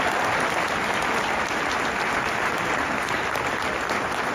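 Crowd of students applauding: dense, steady clapping that tapers off a little.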